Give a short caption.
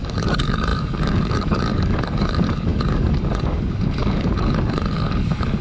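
Steady wind rumble buffeting an outdoor microphone.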